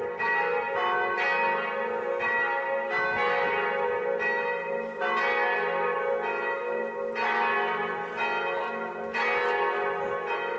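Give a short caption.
Church bells ringing a continuous peal.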